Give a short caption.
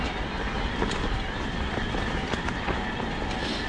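Mountain bike riding down a dirt and leaf-strewn trail: steady tyre roll and rattle of the bike over rough ground, with many small clicks and knocks and wind rumbling on the microphone. A faint steady whine runs underneath.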